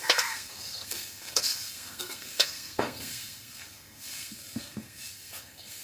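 Fried potato pieces tumbling out of a hot wok into a steel bowl. A handful of sharp metallic clinks and scrapes, mostly in the first half, sound over a light sizzle of hot oil.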